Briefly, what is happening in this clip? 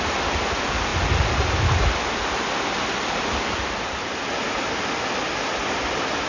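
Steady rush of water from a small two-tier waterfall about seven metres high. A few brief low rumbles come and go over it.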